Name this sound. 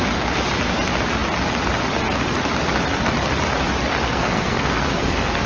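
rain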